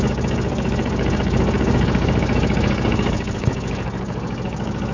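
Walk-behind lawn mower's small engine running steadily, fuelled by wood gas fed through a hose straight into its carburetor instead of gasoline.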